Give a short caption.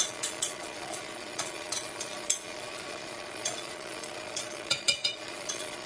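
Electric mixer running steadily, beating buttermilk into a creamed cake batter.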